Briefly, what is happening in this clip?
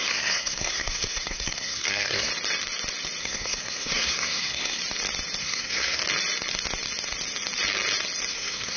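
Stick-welding arc crackling steadily as the electrode lays a bead into a deep, narrow V-groove in steel plate.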